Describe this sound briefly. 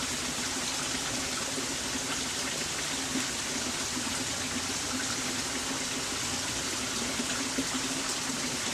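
Steady rush of running water, with a low hum underneath.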